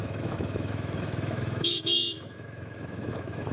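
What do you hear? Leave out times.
Motorcycle engine running steadily while riding.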